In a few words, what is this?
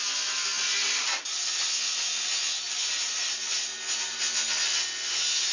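power saw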